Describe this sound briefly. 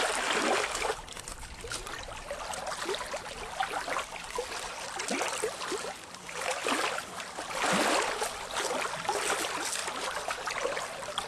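Small waves lapping and splashing against shoreline rocks in irregular surges.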